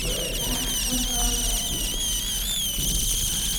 spontaneous fermentation at cantillon brewery, brussels
a close-up recording of spontaneous fermentation, as the cantillon brewerys lambic ferments in a large oak cask, and gas and foam escapes around the wooden plug in the top.
Anderlecht, Belgium, 14 January 2012